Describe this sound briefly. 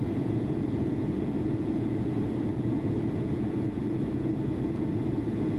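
Jet airliner cabin noise through the takeoff and initial climb: the engines and rushing air make a loud, steady rumbling hum, heard from inside the cabin at a seat over the wing.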